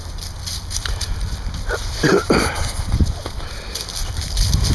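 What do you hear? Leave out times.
Belgian Sheepdogs at rough play, making scattered low scuffling and grumbling sounds as they chase and wrestle.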